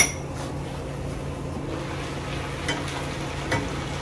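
A metal pot lid clinks once as it is lifted off a pot of cooked rice and pigeon peas, then a steady low hiss and hum of the stove and pot, with two light clicks later on.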